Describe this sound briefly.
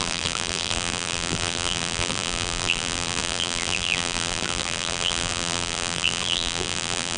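Open grassland ambience: a steady faint hiss with scattered short, high bird chirps, and a few brief low thumps.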